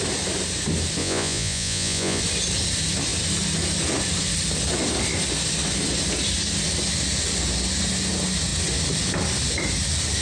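A steady high-pitched hiss with a few soft footsteps and scuffs of someone walking.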